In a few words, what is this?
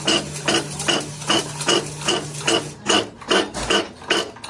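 knocks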